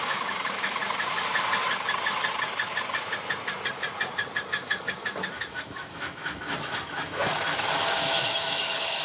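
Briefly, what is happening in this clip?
Crankshaft factory machinery running.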